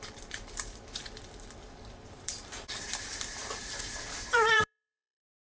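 Butter slime being kneaded by hand, giving faint sticky clicks and squelches, then a short, loud, high-pitched cry near four and a half seconds in, after which the sound cuts out completely.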